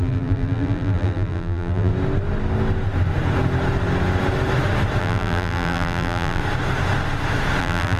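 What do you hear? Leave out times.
Volkswagen GTI's turbocharged 2.0 TSI engine launching hard and accelerating through the gears.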